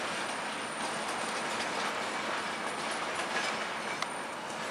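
Stainless-steel passenger cars of a long train, the Park observation car at the rear, rolling away over switches, with a steady wheel-and-rail rumble. A faint thin high squeal runs through the first few seconds, and a single sharp wheel click comes about four seconds in.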